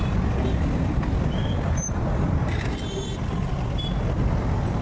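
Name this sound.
street traffic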